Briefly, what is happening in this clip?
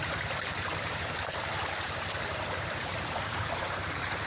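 Steady low hum of a water pump's motor running, with water flowing, a few sharp taps and faint voices in the background.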